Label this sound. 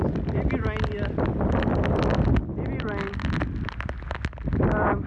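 wind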